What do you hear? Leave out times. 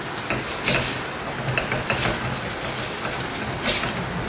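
Wooden spatula stirring and scraping thick rice rava dough in a stainless steel pan, a quick run of scrapes and taps against the metal, while the mixture absorbs its water and thickens into a dough. A steady low hum runs underneath.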